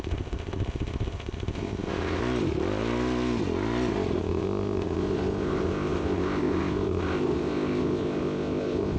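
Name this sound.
ATV engine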